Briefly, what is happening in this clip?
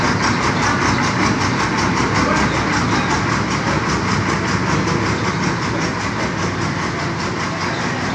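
Diesel engine of a JCB backhoe loader running steadily with an even, rapid pulse as the machine wades through floodwater.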